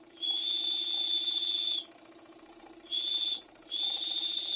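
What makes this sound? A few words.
steam whistle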